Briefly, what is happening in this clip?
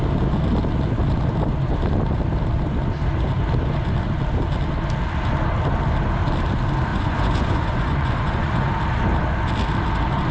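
Steady wind rush over a GoPro's microphone on a bicycle moving at racing speed: an even, unbroken noise heaviest in the low end.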